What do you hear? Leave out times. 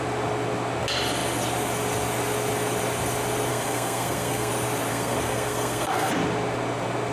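Water from a wall-mounted sanitizer dispenser rushing into a plastic bucket at a sink.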